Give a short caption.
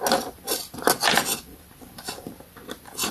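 Small plastic push-in wire connector handled as wires are fitted into it.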